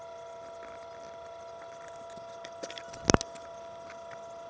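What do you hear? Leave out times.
Combine harvester running while its unloading auger discharges soybeans into a grain wagon: a steady mechanical whine made of several fixed high tones.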